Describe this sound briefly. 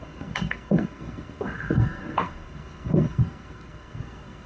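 Battery charger alligator clamps being handled and clipped onto a small motorcycle battery's terminals.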